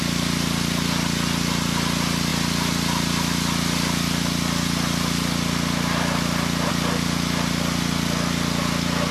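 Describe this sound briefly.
Pressure washer running steadily under load, with the hiss of its spray rinsing a side-by-side's body.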